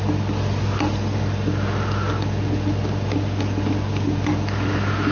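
Light, irregular clicks and ticks from the opened plastic pendulum mechanism of a waving lucky cat, over a steady low hum.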